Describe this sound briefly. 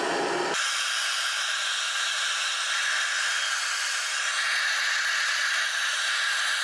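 Hose-fed gas torch burning steadily, its flame played into a crucible to melt the flux glaze. The flame hisses throughout.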